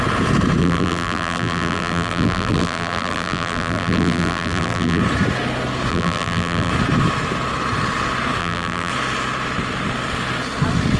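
Kubota combine harvester's diesel engine running steadily, close by, as it pushes a loaded farm tractor out of soft ground. The tractor's engine also runs, and irregular gusts of wind buffet the microphone.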